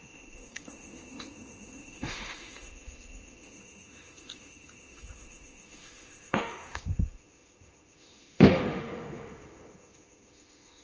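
Firecrackers bursting: several sharp bangs at irregular intervals, the loudest about eight and a half seconds in, each fading away after the crack. A steady high insect chirring runs underneath.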